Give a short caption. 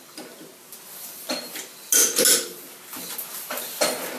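Chuck key clinking and clanking in the jaw screws of a four-jaw lathe chuck as the jaws are adjusted on a steel bar, the chuck being turned by hand between. There are several groups of sharp metallic clanks with a short ring.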